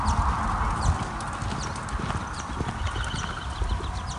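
Hoofbeats of a horse galloping away across a sand arena, thudding and growing fainter as it goes.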